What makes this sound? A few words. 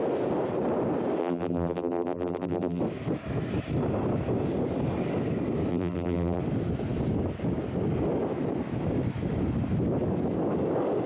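jet engine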